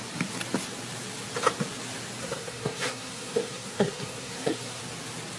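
About ten faint, irregular light clicks and taps from a dwarf hamster shifting about inside a plastic exercise wheel.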